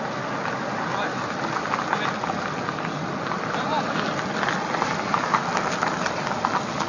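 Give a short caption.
Footsteps on asphalt.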